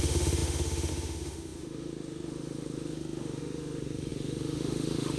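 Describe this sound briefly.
Honda Ape 100's small single-cylinder four-stroke engine running steadily as the motorcycle rides along a gravel track.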